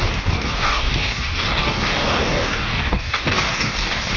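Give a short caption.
Mountain bike descending a dirt flow trail: wind buffeting the microphone over the rush of the tyres, with knocks and rattles from the bike over bumps.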